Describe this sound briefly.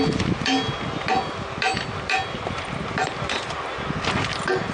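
Hammer blows on the steel rail at a fresh thermite weld.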